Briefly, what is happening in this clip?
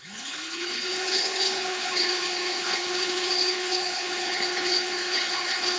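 DeWalt random orbit sander with a dust-extraction hose attached, spinning up and running steadily while sanding an oak frame with 120-grit paper.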